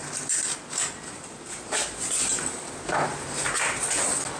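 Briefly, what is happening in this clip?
A scuba harness being tightened by hand: the nylon waist-strap webbing is pulled and adjusted around the backplate, giving irregular clicks, clinks and rustles.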